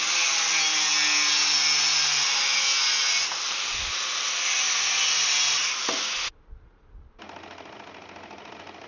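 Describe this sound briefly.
Angle grinder disc cutting into a steel bike sprocket: two long, loud runs of grinding noise, with a short break and a quieter stretch of metal working between them.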